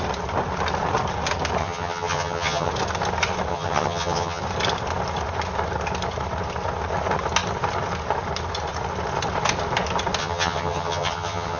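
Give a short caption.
Wood fire crackling, with irregular sharp pops and snaps over a steady low rushing hiss of the flames.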